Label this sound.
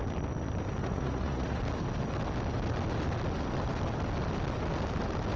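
ducted fan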